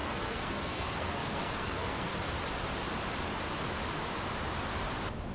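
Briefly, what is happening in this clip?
Fukiware Falls, a broad, low curtain waterfall on the Katashina River, rushing steadily.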